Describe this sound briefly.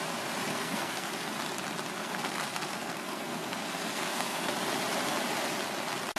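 Rough sea surf stirred up ahead of a typhoon: a steady rushing of breaking waves and foam washing up the beach.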